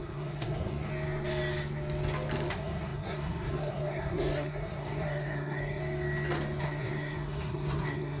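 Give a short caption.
Kubota U55 mini excavator's diesel engine running steadily while the hydraulic MTL XC5 brush cutter head spins.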